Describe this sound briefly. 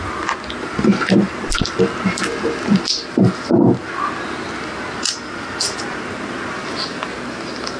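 Close-up kitchen prep sounds: sharp taps and clinks of glassware, plastic tubs and utensils against bowls.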